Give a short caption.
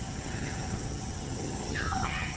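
Tropical lakeside ambience: a steady high insect chorus under a light hiss.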